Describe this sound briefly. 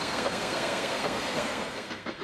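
Narrow-gauge steam train's coaches rolling over a steel truss bridge: a steady clatter of wheels on rail joints with a thin, high squeal.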